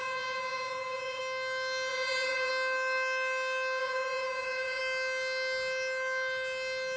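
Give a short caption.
ACA Screamer S-5 outdoor warning siren sounding a loud, steady tone held at one pitch, a scheduled test of the siren.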